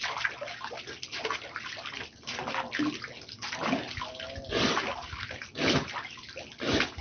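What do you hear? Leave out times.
Hands scooping water from a pool and splashing it onto a face, again and again: irregular splashes and trickles of water falling back into the pool.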